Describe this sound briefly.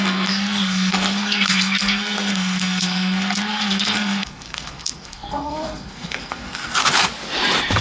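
Brittle tamarind pod shells cracking and snapping as they are peeled by hand, a scatter of sharp clicks.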